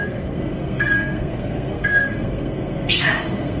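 Workout countdown timer signalling the end of an exercise: three short beeps a second apart, then a longer, brighter tone about three seconds in.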